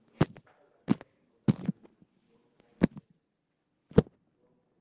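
Phone handling noise: about eight sharp knocks and bumps at uneven spacing, with faint rustling between them, as the phone is jostled and a hand knocks against it.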